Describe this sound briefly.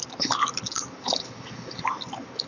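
Close-miked gum chewing: wet, irregular mouth clicks and smacks.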